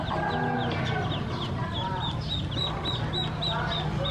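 Ducklings peeping: a continuous run of short, high, down-slurred peeps, several a second, with lower calls mixed in.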